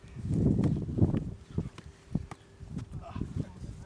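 Football being juggled close to a boom microphone: a run of short, irregular thuds as the ball is knocked up off the knee and foot.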